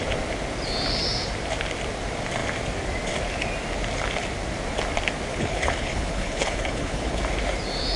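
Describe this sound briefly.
Footsteps through grass and dry dirt, with scattered light crunches and ticks over a steady low outdoor hum.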